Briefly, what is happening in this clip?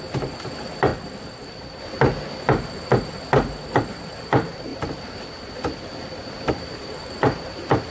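Irregular chopping strikes, a blade hitting wood.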